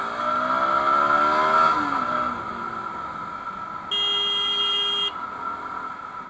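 Motorcycle engine revving up as it accelerates through traffic, its pitch rising for about two seconds and then dropping back. A vehicle horn sounds in one steady blast of just over a second, about three and a half seconds in.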